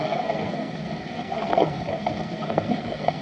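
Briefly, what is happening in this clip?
Underwater ambience: a steady, muffled water noise with scattered sharp clicks and cracks, and a faint steady high whine.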